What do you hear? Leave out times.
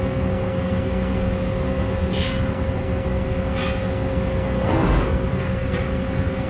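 Steady workshop machine hum with several fixed tones. Over it come a handful of brief scrapes and light knocks.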